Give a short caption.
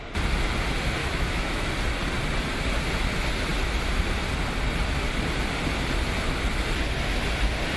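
Water rushing out of a dam spillway in a heavy torrent: a steady rush of water noise.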